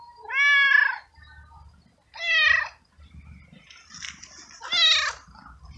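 A tabby cat meowing three times, about two seconds apart. Each meow rises and then falls in pitch, and the first is the longest.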